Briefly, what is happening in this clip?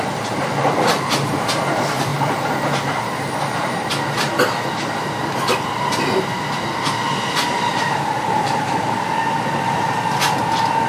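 Limited express train running at speed, heard from inside the carriage: a steady rumble of wheels on track with scattered clicks over the rail joints.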